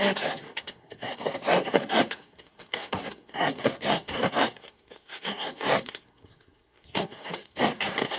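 Bow saw cutting through a wooden board, the blade rasping in quick back-and-forth strokes about two a second, with a short pause partway through. The board is cut in two near the end.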